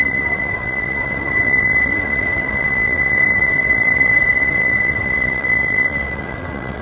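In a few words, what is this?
train horn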